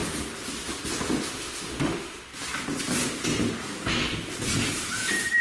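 Large cardboard box being handled and stood upright: cardboard rustling and scraping with scattered knocks, and a short high squeak near the end.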